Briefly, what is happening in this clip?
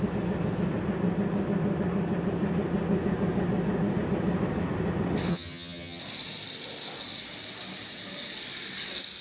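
Battery-powered toy train running on plastic track: the motor whirs and the wheels clatter steadily.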